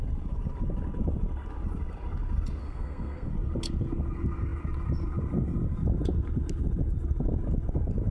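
Union Pacific diesel locomotive running with a steady low rumble as it moves slowly past, with wind buffeting the microphone.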